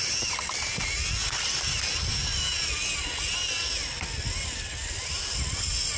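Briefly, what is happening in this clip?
CR18P Trail Hunter RC crawler's small electric motor and drivetrain whining as it crawls through shallow water and wet leaves, the whine rising and falling in pitch with the throttle, over a steady high tone and a low rumble, with a few short clicks.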